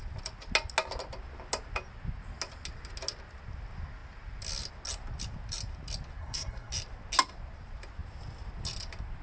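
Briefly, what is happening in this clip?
Clicks and light metal clinks of hand tools and parts being worked on a lawn mower engine during reassembly.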